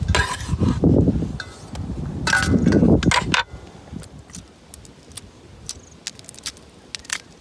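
Knife slicing onion on a plastic cutting board, with several sharp knocks of the blade on the board. About three seconds in this gives way to quiet, scattered small cracks of shell being peeled off a hard-boiled egg.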